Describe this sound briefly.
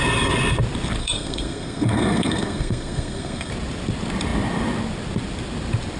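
Scuba diver breathing underwater through a regulator.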